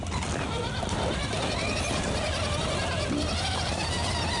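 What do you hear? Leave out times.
Electric motor and gear drive of a 1/10-scale RC rock crawler whining as the truck crawls over loose dirt and rocks, the pitch wavering up and down.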